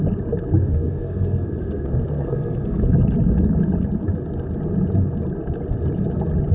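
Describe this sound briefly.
Underwater recording of air bubbling out of the divers' open-bottomed sea-walk helmets: a steady gurgling, churning noise that swells and dips slightly.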